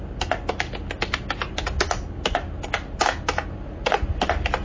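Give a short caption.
Fast, irregular typing on a Logitech G213 Prodigy's Mech-Dome membrane keys.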